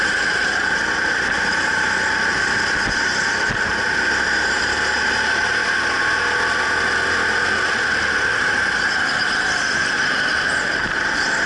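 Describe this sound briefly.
Racing go-kart running at speed, a steady high-pitched squeal over a fainter engine note that rises and falls slightly.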